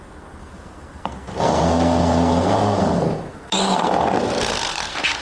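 Corded electric drill boring into the wooden underside of a table, run in two bursts of about two seconds and a second and a half; the motor winds down at the end of the first burst and starts again abruptly.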